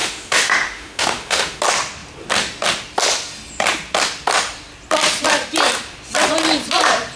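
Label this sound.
hand clapping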